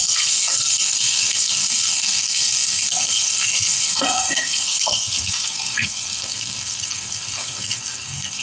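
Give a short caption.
Onions frying in hot oil in an aluminium pot, sizzling steadily, while a wooden spoon stirs and knocks against the pot so the metal rings briefly.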